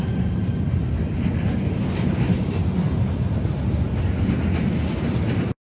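Freight train of covered sliding-wall wagons rolling past close by: a steady rumble with wheels clacking over rail joints. It cuts off abruptly near the end.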